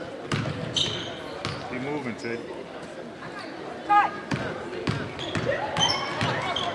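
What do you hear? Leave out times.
Basketball being dribbled on a hardwood gym floor, a run of repeated bounces, under the voices of players and spectators echoing in the hall.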